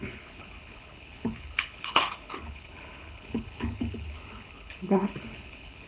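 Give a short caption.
Soft, scattered eating sounds as a cooked king crab leg is pulled apart by hand and eaten.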